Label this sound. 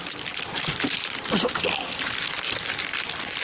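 plastic packaging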